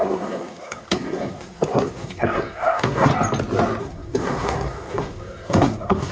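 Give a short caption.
A wooden spoon stirring and working stiff water fufu in an aluminium pot, with repeated sharp knocks against the pot.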